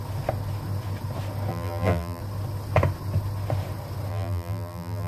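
Gloved hands dredging raw chicken in seasoned flour in a bowl: soft rustling of flour with about five light knocks as the piece is pressed down and touches the bowl, over a steady low hum.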